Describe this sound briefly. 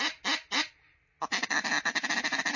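3D-printed PETG double-reed duck call with mylar reeds, blown as a raspy run of mallard hen quacks.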